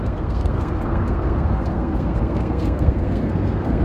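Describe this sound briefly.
Seawater washing and gurgling around shoreline rocks.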